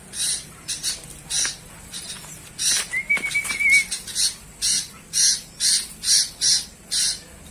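A man whistles one held, slightly wavering note for about a second, about three seconds in, to call a tame-trained zebra dove back to him. Around it runs a string of short hissing sounds, roughly two a second.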